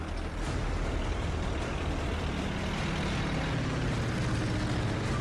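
Engines of an open jeep and a single-engine propeller plane running hard side by side during the plane's takeoff run, a dense steady engine noise with a deeper tone that strengthens about two and a half seconds in.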